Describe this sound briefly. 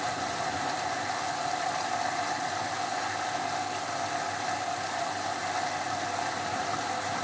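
Siemens Siwamat 285 front-loading washing machine tumbling sudsy laundry in its drum, the motor running with a steady hum and the water and foam sloshing.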